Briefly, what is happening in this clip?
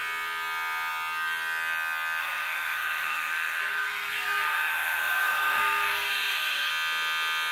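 Wahl Magic Clip Cordless hair clipper running steadily with an even buzz, sounding smooth and not noisy.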